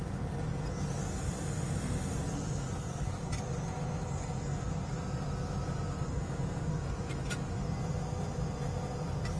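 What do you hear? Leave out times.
Steady low hum of running bench equipment, with a few faint ticks.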